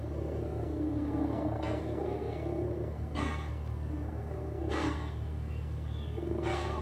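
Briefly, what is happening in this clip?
Sea lions hauled out on rocks growling.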